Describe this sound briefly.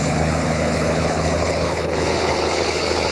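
Diesel logging truck and laden log trailer driving past on a bend, its engine running with a steady low drone.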